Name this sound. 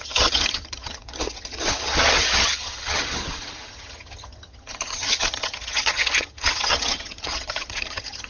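card pack wrapper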